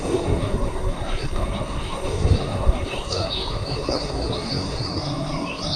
Jerzmanowskich Park, Kraków, Polska - (740) Easter afternoon in Jerzmanowskich Park
Birds (eurasian blue tit and european starling ) chirping in the park.
Recordred with Tascam DR-100 MK3
Sound posted by Katarzyna Trzeciak